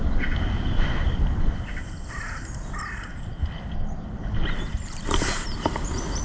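Wind rumbling on the microphone, with a few sharp clicks about five seconds in and faint, short high chirps near the end.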